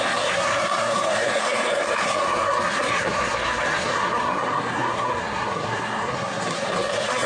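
Motor of a radio-controlled model speedboat running at speed as a steady high whine. Its pitch sags a little midway and rises again near the end.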